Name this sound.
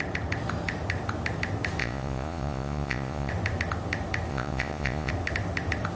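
clicks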